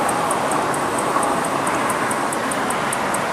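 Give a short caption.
Distant running noise of a Stadler GTW 2/6 diesel multiple unit moving away, a steady rumble that slowly fades.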